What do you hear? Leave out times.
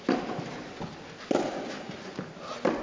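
A long touchtennis rally.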